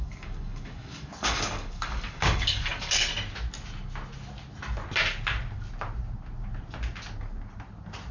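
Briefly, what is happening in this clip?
Hand tools clinking and knocking on metal engine parts during a teardown, with scattered sharp clicks.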